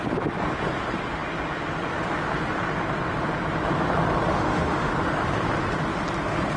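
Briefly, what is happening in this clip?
Car driving along a rough, potholed road, heard from inside the cabin: steady engine and tyre rumble.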